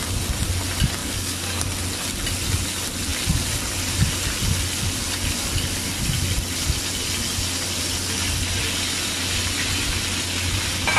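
Tanigue (Spanish mackerel) steaks frying in hot vegetable oil in a nonstick pan: a steady sizzle with scattered small pops as more steaks are laid in. A short ringing clink near the end.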